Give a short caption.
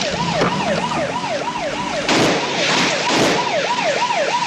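Car chase: car engines revving hard and tyres squealing as the cars slide, with a police siren wavering rapidly throughout.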